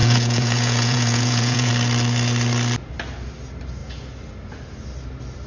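Electric arc welder laying a weld: a steady electric buzz with hiss for about three seconds, then the arc cuts off suddenly.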